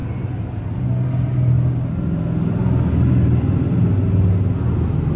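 Low engine rumble of a motor vehicle, swelling about a second in and holding steady.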